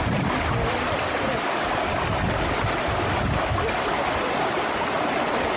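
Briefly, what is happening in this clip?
Steady rush of water from a waterfall and its stream.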